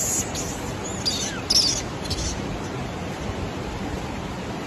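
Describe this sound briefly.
Steady rush of flowing water from the hot-spring valley.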